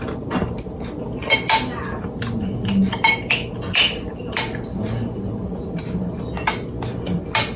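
Metal spoon clinking and scraping against a glass bowl as food is scooped up, a string of sharp separate clinks with the loudest about one and a half seconds in and halfway through.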